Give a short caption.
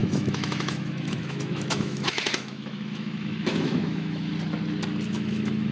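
Gunfire, many sharp shots in quick irregular succession over a steady low hum, continuing without a break.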